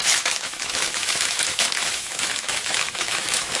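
Paper wrapping crinkling and tearing as a package is unwrapped by hand: a continuous run of crackles and rustles.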